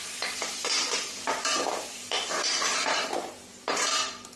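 Metal spoon scraping and clinking against a kadhai (Indian wok) as fried potato cubes are scooped out of the hot oil. There are about seven sharp strokes over a low sizzle of oil that fades toward the end.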